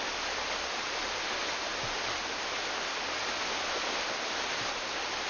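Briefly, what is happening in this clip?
Waterfall: a loud, steady hiss of water falling down a rock face and splashing onto the rocks below.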